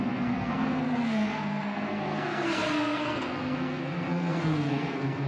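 Race car engines in a pit lane, several engine notes at once, shifting up and down in pitch. One car drives close past about two and a half seconds in, swelling loudest there.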